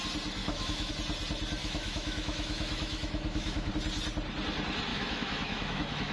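Engine of a homemade portable circular sawmill running steadily under power, driving the spinning saw blade, with a steady hum over the firing pulses.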